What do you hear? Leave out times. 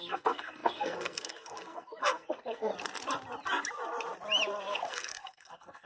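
A flock of chickens clucking.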